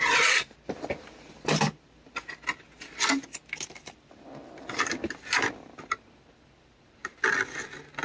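Irregular rustling and clicking as a HeroClix booster's packaging is opened and its small plastic figures are handled.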